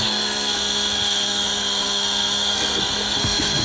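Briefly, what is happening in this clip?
Small electric defroster flap motor in a Citroën CX heater box running on continuously with a steady whine, its brass pinion driving a white plastic gear; the pitch dips briefly and recovers many times. A motor that runs without stopping like this can mean its axle has come loose from the gear.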